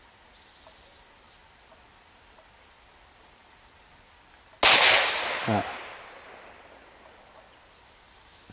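A single shot from a .22 PCP air pistol built on a Huben K1 action: one sharp crack about five seconds in that rings on and dies away over about two seconds.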